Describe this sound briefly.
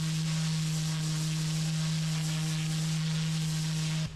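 Pressure washer lance blasting block paving.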